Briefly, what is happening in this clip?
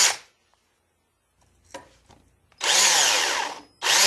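Cordless drill with a number 8 bit drilling a centre spot into a metal adapter plate, motor whining steadily under load.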